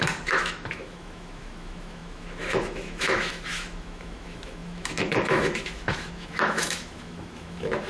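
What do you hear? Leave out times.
Kitchen knife chopping firm, peeled kabocha pumpkin on a wooden cutting board.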